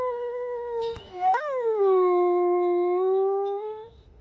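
A dog howling: a falling howl that trails off about a second in, then a second, longer howl that swoops up sharply, sinks and holds a steady pitch before stopping about four seconds in.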